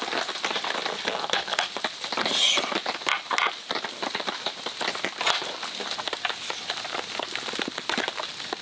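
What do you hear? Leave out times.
Rain pattering steadily on a tarp overhead, with scattered light wooden knocks and clatter from folding camp tables being set up.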